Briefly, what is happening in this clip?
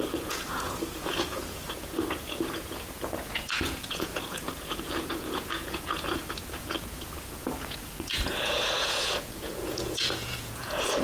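Close-miked eating by hand: a mouthful of mutton curry, mushrooms and rice being chewed, with irregular sharp mouth clicks and smacks and occasional crunches.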